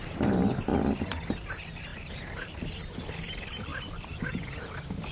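Wetland chorus of many small bird chirps and frogs croaking from the reeds, with two louder, harsh croaks about half a second in.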